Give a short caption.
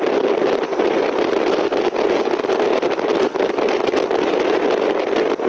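Steady driving noise of a car on a country road, engine and tyres on tarmac, with a constant rough flutter.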